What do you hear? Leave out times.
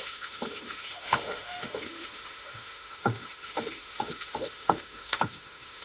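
Sliced onions sizzling in hot oil in a steel kadhai as they are browned, stirred with a wooden spatula that knocks against the pan now and then.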